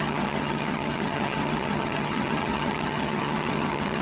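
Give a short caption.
Listeroid slow-speed single-cylinder diesel engine driving a generator, running steadily with an even, regular beat.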